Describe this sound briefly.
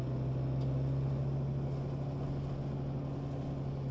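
Mercedes-Benz O 530 Citaro city bus engine running on its route.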